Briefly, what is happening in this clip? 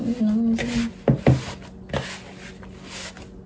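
Hand kneading sticky glutinous rice flour dough in a plastic bowl: short soft rubbing and squishing strokes.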